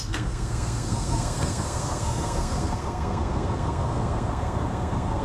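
Heavy farm machine's diesel engine running steadily, with two short clicks a little under half a second in.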